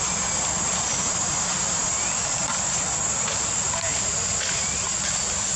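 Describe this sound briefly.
Insects droning steadily at a high pitch over a low steady rumble.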